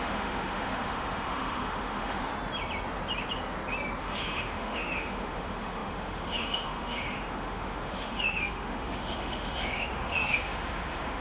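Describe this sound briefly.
Several birds chirping and trilling over a steady low outdoor background hum.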